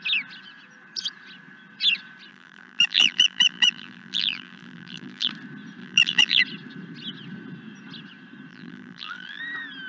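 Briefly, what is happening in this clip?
Ospreys calling.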